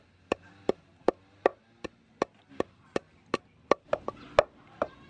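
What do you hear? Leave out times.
Wooden pestle pounding black pepper in a large wooden mortar.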